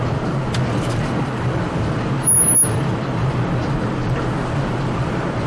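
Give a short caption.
Single-girder gantry crane travelling along its rail: a loud, steady electric-motor hum over running noise.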